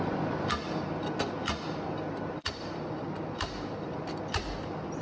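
About five sharp, light metallic clicks at irregular intervals over a steady workshop background, from the threaded puller working the ball-loading plug out of the side of a slewing bearing's ring.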